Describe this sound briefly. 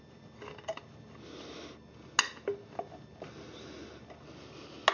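Irregular metal clinks, taps and light scrapes as a steel exhaust up pipe and its bolts are fitted by hand to a Ford 7.3 Powerstroke's exhaust manifold.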